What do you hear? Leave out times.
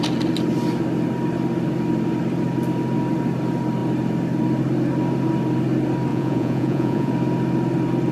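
Steady low background hum with a thin steady tone in it, like a fan or motor running.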